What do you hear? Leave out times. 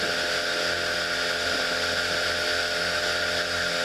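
Pontoon boat's motor running steadily under way, with a steady rushing hiss of wind and water over it.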